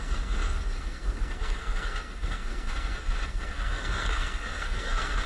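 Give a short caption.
Riding noise from a Xiaomi M365 electric scooter: wind buffeting the action camera's microphone over a steady low road rumble.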